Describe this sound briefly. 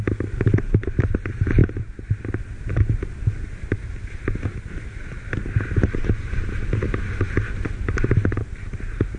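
Wind rumbling and buffeting on a body-mounted action camera's microphone during a fast ski descent, with the skis hissing and scraping over snow.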